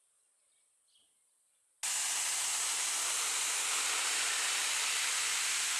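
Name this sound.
pressure washer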